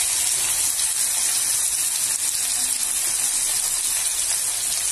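Sliced onions and nigella seeds sizzling in hot mustard oil in a kadai: a steady frying hiss.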